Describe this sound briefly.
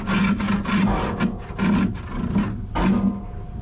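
Carpentry on a wooden bench: first a fast run of rubbing strokes.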